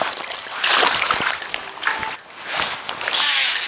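Shallow water sloshing and splashing around a wire fish basket at the water's edge, with scattered small knocks and rustles. There is a louder splash about a second in and a longer hissing splash near the end.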